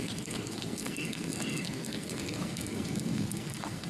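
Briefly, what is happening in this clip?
European hedgehog chewing cheese close up.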